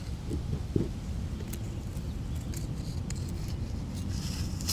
Washington Park, South Doctor Martin Luther King Junior Drive, Chicago, IL, USA - Summer Walk 1
Recorded with Zoom H2. Interactive walk through Washington Pk. Exploring the textures and rhythm of twigs bark and leaves.
Illinois, United States of America